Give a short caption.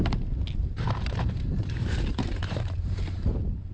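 Worn cardboard being handled and crumpled against a plastic box.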